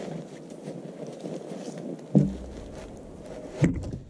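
Two dull knocks of wooden logs being laid in place, one a little over two seconds in and a louder-seeming one near the end, over a steady low background noise.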